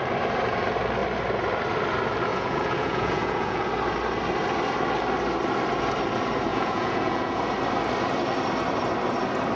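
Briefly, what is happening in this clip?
Military helicopters, a Mil Mi-17 among them, flying low overhead: loud, steady rotor and engine noise that stays at a constant level.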